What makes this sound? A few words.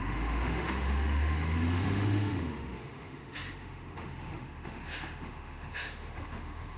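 garbage truck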